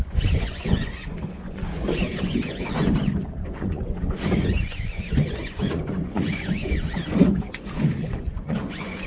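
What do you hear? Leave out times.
Small boat rocking on the sea, with water slapping the hull and wind buffeting the microphone.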